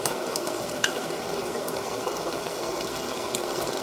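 Semolina, ghee and water mixture just come to the boil in a stainless steel pan, simmering faintly and steadily with a few tiny ticks.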